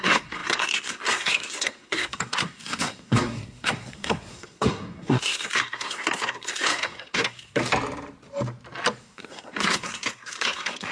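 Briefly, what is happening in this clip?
Keys jangling and clicking at a door lock while a metal lever handle is rattled and worked, in a string of irregular sharp clicks, several tries before the door opens.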